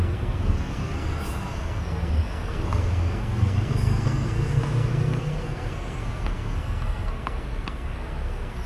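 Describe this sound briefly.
Sharp knock of a tennis ball struck by a racket on a serve, with a few more single ball knocks later.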